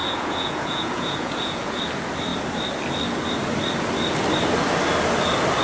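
A cricket chirping steadily, about three short high chirps a second, over faint steady background noise.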